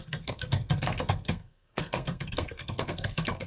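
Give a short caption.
Typing on a computer keyboard: quick runs of keystrokes.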